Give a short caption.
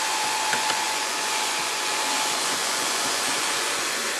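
Handheld hair dryer blowing steadily on a toy poodle's coat.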